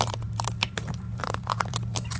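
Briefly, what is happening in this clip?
Thin ice being broken.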